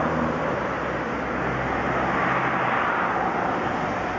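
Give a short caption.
Road traffic: vehicles passing one after another, the noise swelling and fading with each.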